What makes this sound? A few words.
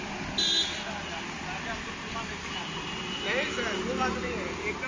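traffic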